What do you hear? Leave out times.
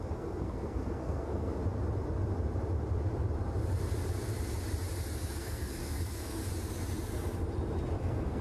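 A diesel-hauled passenger train passing close by: the locomotive's diesel engine rumbles steadily under the run of the carriage wheels on the rails.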